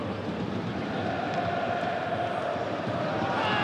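Pitch-side ambience of a football match in an empty stadium: a steady hiss of open-air atmosphere with a faint held tone, growing a little louder near the end.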